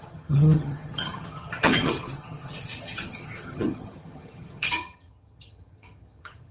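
Metal spoons and chopsticks clinking and scraping against ceramic bowls as two people eat, with a few sharper clinks, the loudest about half a second in, over a low background hum that cuts out near the end.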